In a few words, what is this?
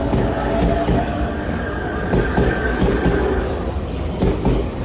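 electric train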